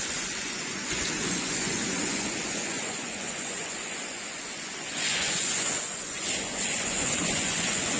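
Sea surf washing steadily onto the beach, with wind on the microphone. A louder wave rush comes about five seconds in, and a single sharp click comes near the end.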